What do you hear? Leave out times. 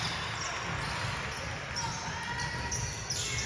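Basketball game in a gym: the ball bouncing on the court, with voices in the echoing hall.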